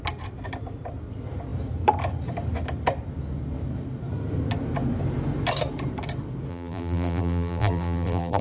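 Steel spanners clicking and knocking against a nut and bolt on a pump's flange as the bolt is tightened, irregular sharp ticks over a steady low hum, with a brief rapid clatter near the end.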